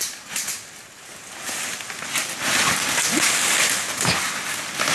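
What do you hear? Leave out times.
Dry brush and bamboo crackling and rustling as a working elephant pushes through the undergrowth.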